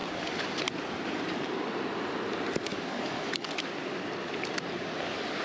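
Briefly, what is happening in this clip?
Ocean surf washing onto a beach: a steady rush of breaking waves.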